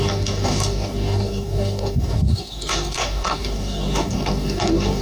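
Plastic clicks and taps from a remote-control toy car's plastic chassis being handled and screwed shut with a screwdriver, with a cluster of sharper knocks about halfway through.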